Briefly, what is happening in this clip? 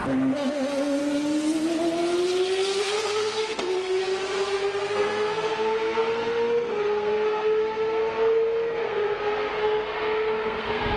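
Ferrari F430 GTC race car's V8 engine at high revs.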